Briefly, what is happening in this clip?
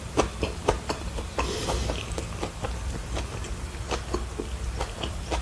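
A person chewing a mouthful of beef burger close to a clip-on microphone: irregular mouth smacks and clicks, some louder than the rest.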